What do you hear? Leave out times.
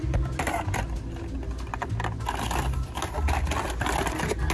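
Plastic blister-packed toy cars clacking and rustling against each other and against metal peg hooks as a hand flips through them on a store pegboard. It is an irregular string of sharp clicks.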